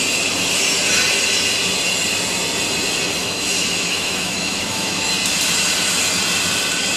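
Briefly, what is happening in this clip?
Steady industrial noise of a welding workshop: a continuous hiss with faint, steady high tones running through it.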